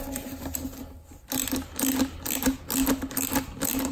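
Ratchet with a 10 mm socket clicking in short quick strokes as it tightens a T-bolt clamp on a silicone charge-pipe coupler. The run of clicks starts about one and a half seconds in.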